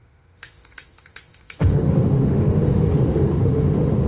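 A long-reach lighter clicks about five times, then the gas burner of a metal-melting furnace catches suddenly, less than two seconds in, and burns loud and steady with a deep, low noise as the furnace is fired up.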